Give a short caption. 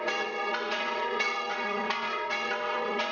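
Full peal of three swinging church bells, tuned to D♯, G♯ and B and cast in 1508, 1925 and 1952. Their clappers strike in a steady, overlapping rhythm and the tones ring on between strikes, heard close up in the belfry.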